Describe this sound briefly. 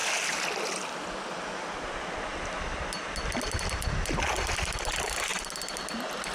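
Hooked carp splashing at the surface while being played on a spinning reel.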